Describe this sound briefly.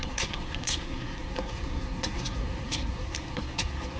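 Footsteps on a pavement, heard as scattered light clicks.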